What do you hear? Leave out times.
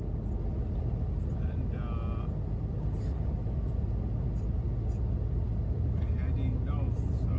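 Steady low engine and road rumble inside a moving vehicle's cab, heard while driving on a motorway. A voice talks on and off over it.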